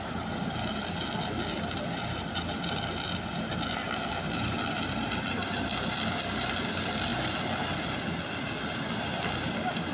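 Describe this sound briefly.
Fire engine's engine running steadily to drive its water pump while a hose sprays a jet of water, a constant rushing drone.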